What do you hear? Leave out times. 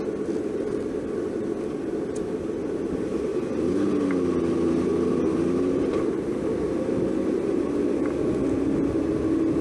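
Car engine and road noise heard from inside a moving car, a steady rumble.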